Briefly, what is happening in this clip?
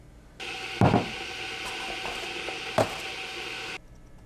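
Kitchen tea-making sounds: a few knocks and clicks.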